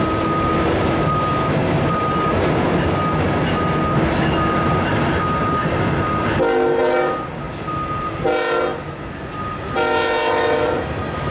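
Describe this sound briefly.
Freight train cars rolling past with a steady rumble of wheels on rail.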